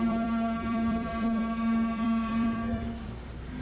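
A clarinet trio holds a long final chord, steady and sustained, and cuts off together about three seconds in.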